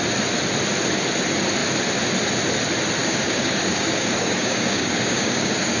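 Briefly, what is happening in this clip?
Steady rush of water flowing over the rocks of a shallow stream.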